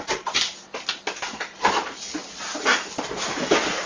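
Large cardboard shipping box being opened: a sharp snap as the packing tape gives way at the start, then irregular scraping and rustling of cardboard as the box is worked open and lifted.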